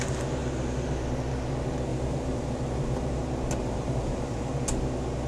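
Steady mechanical hum of aquarium equipment, with two short sharp clicks a little past the middle.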